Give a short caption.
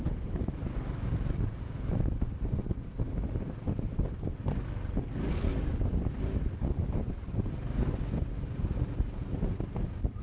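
Cruiser motorcycle engine running steadily at cruising speed, mixed with wind rush on the microphone and road and traffic noise that swells briefly now and then.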